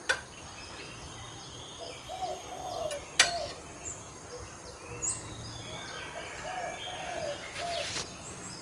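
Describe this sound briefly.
Birds calling.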